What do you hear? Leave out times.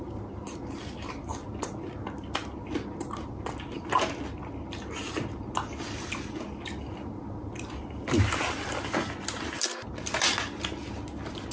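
A person chewing crispy battered fried mushrooms topped with cheese: scattered small crunches and mouth clicks.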